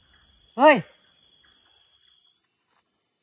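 Night insects chirring as two steady high-pitched tones, the lower one dropping out about two-thirds of the way through. A man's short startled "hey" about half a second in is the loudest sound.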